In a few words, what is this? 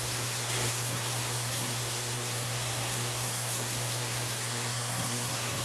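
microphone noise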